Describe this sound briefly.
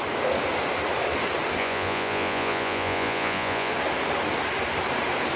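Muddy, fast-flowing river rushing steadily over rocks, a constant even sound of running water.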